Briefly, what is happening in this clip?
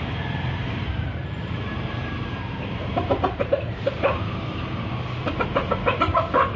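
Rooster clucking in runs of quick, short notes.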